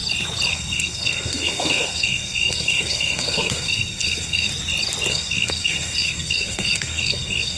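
Crickets chirping in a steady pulsing rhythm, about three chirps a second. A wood campfire gives a few sharp pops, the loudest about four and seven seconds in.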